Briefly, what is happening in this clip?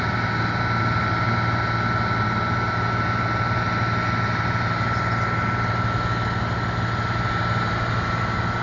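Aerial ladder fire truck's engine running steadily, driving the ladder's hydraulics as the ladder raises and extends, with a steady high whine over the engine hum.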